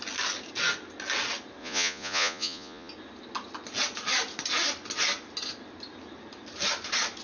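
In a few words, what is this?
spoon and strainer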